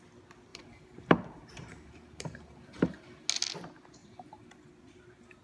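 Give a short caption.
Tableware and a hot-sauce bottle handled at a meal table: a few sharp knocks.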